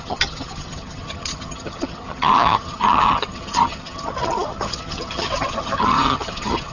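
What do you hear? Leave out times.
A flock of hens and a white domestic goose calling while they feed.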